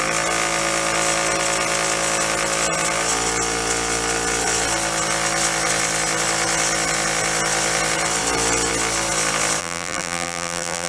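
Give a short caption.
Bench grinder running with a wire wheel while a rusty chrome motorcycle exhaust pipe is held against it, the wire brush scratching rust off the metal over the steady motor hum.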